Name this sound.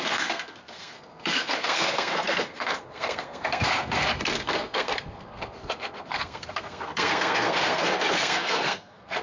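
aluminum scrap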